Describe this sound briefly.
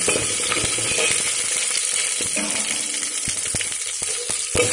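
Hot oil sizzling as shallots, green and dried red chillies, crushed ginger-garlic and curry leaves fry in a steel pot for a dal tempering, with a steel spatula stirring and scraping against the pot in scattered clicks.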